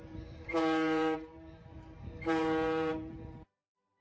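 Two loud blasts of a ship's horn, each a little over half a second, with the same tone going on more faintly between them over wind rumble on the microphone; it all cuts off suddenly near the end.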